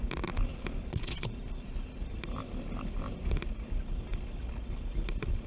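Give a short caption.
Suzuki Ozark 250 ATV's single-cylinder four-stroke engine running as it rides a bumpy dirt trail, with frequent knocks and rattles from the machine over the bumps.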